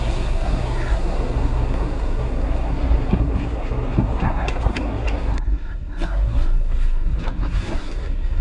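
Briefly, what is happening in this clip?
Bus engine idling with a steady low rumble, with people talking in the background and a few knocks as passengers board.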